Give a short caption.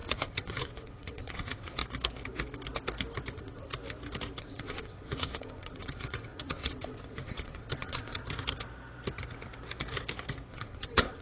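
Typing on a computer keyboard.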